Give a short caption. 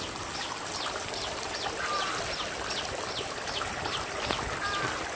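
Water running steadily through a cut in a muddy field bank, trickling and pouring out of the flooded field. A faint, fast, regular ticking sounds in the background for much of the time.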